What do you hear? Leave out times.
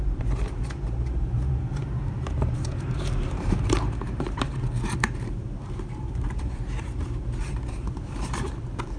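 A small printed cardboard box being handled.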